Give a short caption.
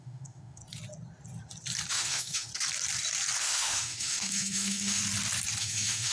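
Dry fallen leaves crunching and rustling under small dogs' paws as they walk and sniff through them.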